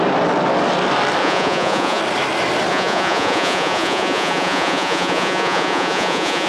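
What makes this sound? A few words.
engine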